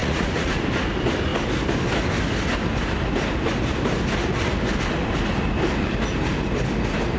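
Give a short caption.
R142 subway train rolling past on the elevated track, a steady rumble with a rapid clickety-clack of wheels over rail joints.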